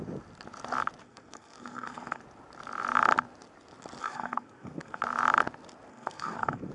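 Double-bladed kayak paddle strokes in choppy sea water: a splash about once a second as the blade dips in on alternate sides, over a low wash of water.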